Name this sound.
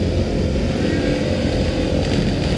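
motorcycle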